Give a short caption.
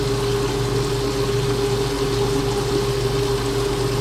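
Bathtub faucet running, water pouring steadily into the tub.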